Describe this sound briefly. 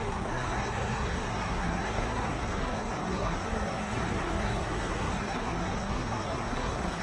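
Truck's diesel engine running steadily with the dump box raised on its hydraulic hoist. It makes a constant, even noise with a faint high-pitched whine over it.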